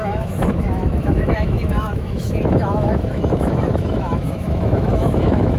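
A moving golf cart, heard from on board: a steady low rumble of the cart rolling, with wind buffeting the microphone.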